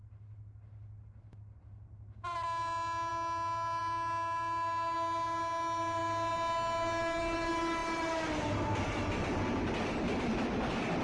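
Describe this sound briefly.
American-built diesel locomotive hauling an express passenger train past at speed. A low engine hum is heard as it approaches.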